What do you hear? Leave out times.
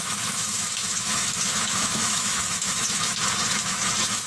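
Vegetables stir-frying in hot oil in a nonstick wok: a steady sizzle, stirred with a silicone spatula, with a few light clicks.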